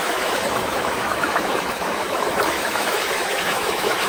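Shallow stream of water trickling steadily over gravel and stones, a little louder near the end.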